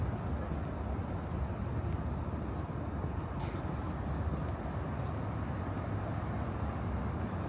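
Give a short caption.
Steady outdoor city ambience: a low, even rumble of distant traffic.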